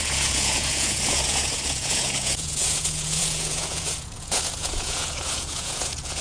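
Aluminium foil crinkling and crackling irregularly as it is folded and wrapped around a fish.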